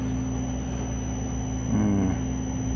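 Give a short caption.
Metal lathe running steadily with its motor and drive humming while a form tool cuts into a spinning steel blank.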